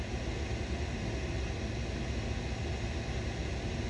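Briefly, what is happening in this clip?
A-10 Thunderbolt II in flight, heard from inside the cockpit: an even, low rumble of its twin TF34 turbofan engines and the air rushing past, with faint steady tones above it.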